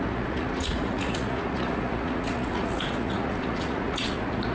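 A person chewing food with soft, wet mouth clicks and smacks scattered through, over a faint steady hiss.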